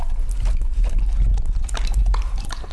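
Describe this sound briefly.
Close-miked eating by a large husky-type dog at a ceramic plate: wet chewing, licking and smacking with many quick irregular clicks of teeth and food against the plate, over a steady low hum. A kitten eats from a small dish beside it.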